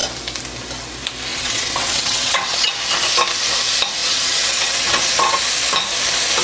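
Onions and freshly added chopped tomatoes sizzling in hot oil in a stainless steel kadai, stirred with a spatula that scrapes and taps against the pan. The sizzle grows louder about one and a half seconds in.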